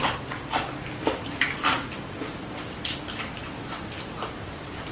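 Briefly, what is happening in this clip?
Close-up wet eating sounds: chewing, lip smacks and finger-licking on sauce-covered shrimp and crawfish from a seafood boil, heard as many short, irregular sharp clicks and smacks.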